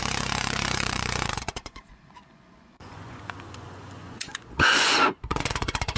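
Homemade Reynst pot pulse jet, built from a fire-extinguisher shell with a steel tailpipe, running loudly and steadily for about two seconds, then stuttering and dying out. About four and a half seconds in it lights again with a loud burst and fires in a rapid string of pulses for a second or two before stopping. These short runs are the engine's fault: it won't keep going for more than two or three seconds.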